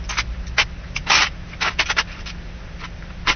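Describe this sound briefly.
LEGO bricks being pulled apart and dropped into a plastic tub.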